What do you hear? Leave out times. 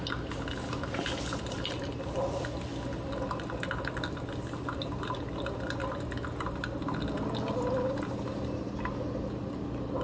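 Keurig K-Supreme Plus brewing over ice: hot coffee trickling into a glass of ice and milk, with the ice crackling and popping in many small clicks and drips over a low steady hum.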